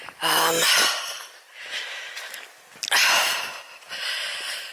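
A walker breathing hard from the exertion of climbing a hill: a short voiced sigh about half a second in, then loud, breathy exhales about three seconds in and again near the end.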